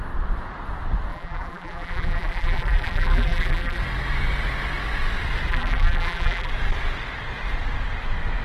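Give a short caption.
Road traffic.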